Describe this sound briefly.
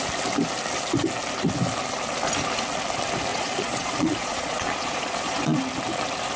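A pot of meat in a spiced broth simmering: a steady hiss with scattered bubbling pops.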